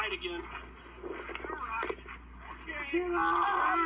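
Raised men's voices from police body-camera footage during a struggle, one of them held as a long shout near the end, heard muffled and thin through a TV speaker.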